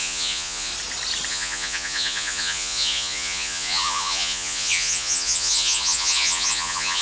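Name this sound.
frog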